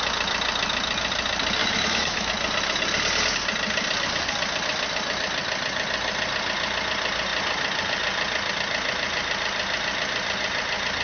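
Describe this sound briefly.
The two electric bells of an Italian FS 64 level crossing ringing rapidly and without a break while the barriers are down, over cars idling at the barrier.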